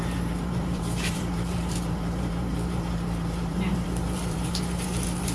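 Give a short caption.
Steady low hum of background noise.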